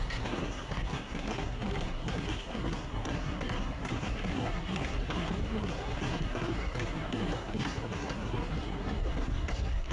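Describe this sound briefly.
Strasburg Rail Road passenger coaches rolling past on the track.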